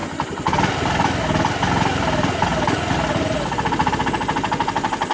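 Honda Activa 6G scooter's single-cylinder engine, out of petrol, being cranked on the electric starter without catching: fast even strokes that cut off suddenly near the end.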